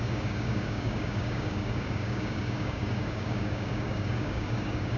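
Steady low hum with a faint hiss of background noise, unchanging throughout.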